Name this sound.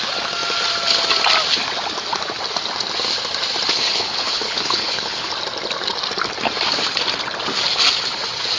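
rice harvesting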